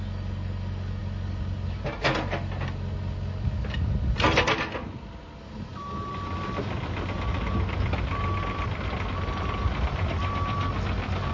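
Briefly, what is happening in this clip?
CAT 305E2 mini excavator's diesel engine running steadily while the boom, stick and bucket are worked, with several sharp clanks.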